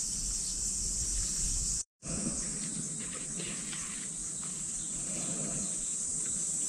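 Insects droning steadily at a high pitch, over faint rustling of a nylon guy rope being untied and pulled through its adjuster. The sound cuts out briefly twice, about two seconds in and near the end.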